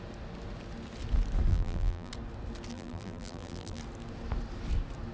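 Plastic shopping bags and packaging crinkling and rustling as groceries are handled and packed, with low rumbling gusts of wind on the microphone twice and a faint steady hum underneath.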